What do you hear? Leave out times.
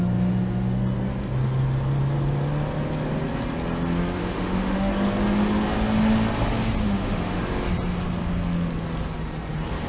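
Seat Leon race car engine under acceleration.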